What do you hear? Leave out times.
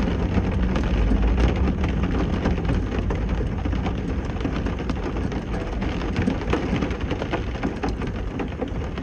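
Steady rain pattering on a surface: a dense scatter of drop ticks over a constant hiss.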